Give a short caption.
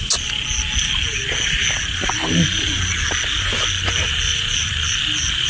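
Night-time chorus of calling insects and frogs.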